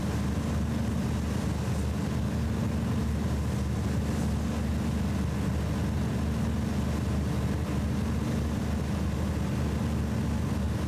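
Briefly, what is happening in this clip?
Heavy diesel engine running steadily at idle, a loud constant low drone with no revving.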